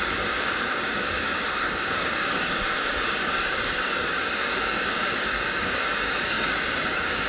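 Backpacking gas-canister stove burner running with a steady hiss under a pot, heating dinner.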